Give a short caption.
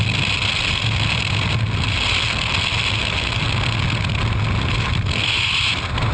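Loud, steady rush of freefall wind buffeting a skydiver's helmet-mounted camera microphone.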